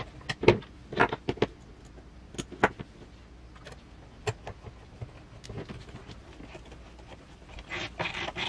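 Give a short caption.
Small metal hardware clicking and clinking as it is handled: M3 screws and nuts and metal chassis parts being picked up, set down and turned in with hand screwdrivers. Scattered single clicks.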